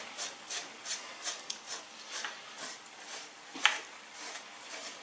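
Threaded one-inch headset being screwed down the fork's steerer threads by hand. It makes a soft, rhythmic scraping of about three light strokes a second, with a sharper click about four seconds in and another near the end.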